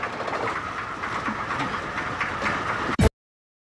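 Car engine idling steadily. The sound ends in a sharp click and cuts off abruptly a little over three seconds in.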